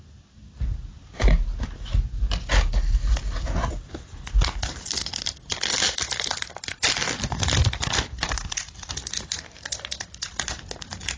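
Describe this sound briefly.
Foil Yu-Gi-Oh! booster pack wrapper being torn open and crinkled in the hands.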